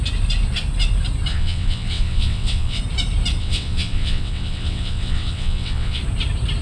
Bird calls, Frogs chirping, in the park
Da’an District, Taipei City, Taiwan, 28 June